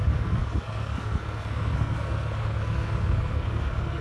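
Mahindra tractor's diesel engine running steadily with a low hum while the tractor pulls a potato planter across the field.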